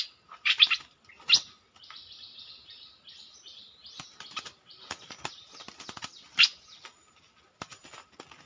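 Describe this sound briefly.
Bulbul giving short, sharp calls.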